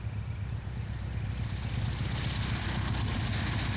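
Bearhawk light taildragger's piston engine and propeller on its landing rollout on grass, a low steady engine note with a rising hiss, growing louder from about a second in as the plane rolls up close.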